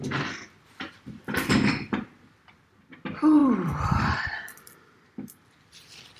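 Rustling and bumps as a woman settles into an office chair, then a long voiced sigh falling in pitch about three and a half seconds in. She is tearful and needing a tissue, and the sigh is an emotional one.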